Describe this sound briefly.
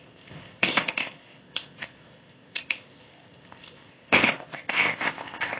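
Hollow plastic toy fruit and vegetable pieces clattering, clicking and knocking against each other and the wooden tabletop as they are handled, in irregular clusters of taps, with a couple of brief rustles.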